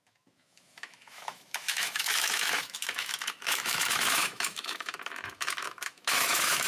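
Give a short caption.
LK150 plastic knitting machine's carriage pushed back and forth across the needle bed, knitting row after row.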